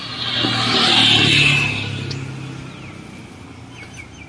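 A motor scooter passing close by: its small engine and tyre noise swell to a peak about a second in, then fade away.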